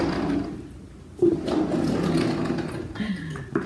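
Low, unclear voice sounds that come and go, with a sharp knock about one and a half seconds in and a smaller click near the end.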